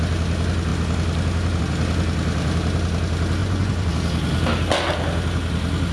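ATV engine idling steadily, a constant low hum, with one sharp click a little past halfway.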